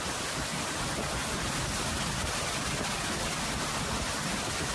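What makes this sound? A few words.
storm wind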